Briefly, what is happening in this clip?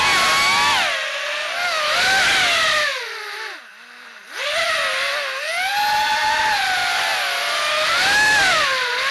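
Four Sunnysky X2204S brushless motors on a 5-inch racing quadcopter spinning HQ 5x4x3 three-blade props, whining in several pitches that rise and fall together with the throttle, with rushing air under the loud passages.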